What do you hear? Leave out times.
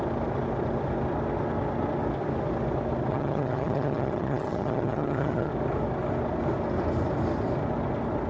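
Heavy vehicle engine running steadily under load, from the container forklift or the truck.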